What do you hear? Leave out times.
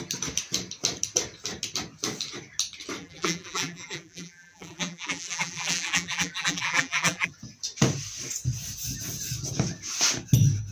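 Rubbing, scraping and clicking of a plastic fondant smoother and knife worked over fondant on a cake board.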